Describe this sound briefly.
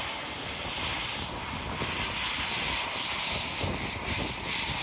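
A fixed-wing aircraft's engine noise as it flies past, a loud rushing hiss that swells and eases.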